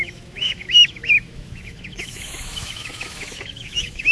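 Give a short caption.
Ducklings peeping: runs of short, high-pitched peeps that come and go, with occasional splashing as they paddle in shallow water.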